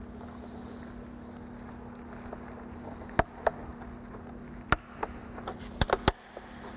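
About six sharp plastic clicks and taps in the second half as a snap-on plastic cover is worked onto the housing of a flip-down DVD monitor, over a steady low hum.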